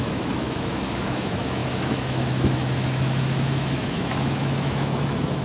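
Steady outdoor rushing noise, like wind over the microphone. A low, even hum joins about one and a half seconds in and runs almost to the end, with a single sharp click near the middle.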